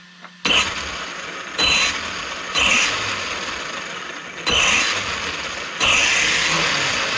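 Traxxas Sledge 1/8 RC truck's brushless motor and gear drivetrain spun up in about five short throttle bursts. Each starts abruptly with a gear whir and runs down over a second or so.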